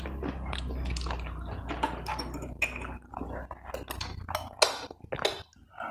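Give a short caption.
A person chewing and slurping chicken noodles (mie ayam): irregular wet mouth sounds of eating.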